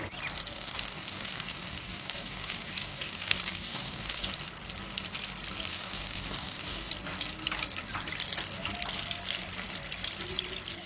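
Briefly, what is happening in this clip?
Coated chicken deep-frying in hot oil: a loud, steady sizzle with dense crackling.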